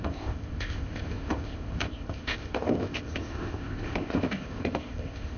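Cotton work gloves rubbing along a metal engine oil dipstick as it is wiped clean, with a few scattered light clicks and taps, over a steady low hum.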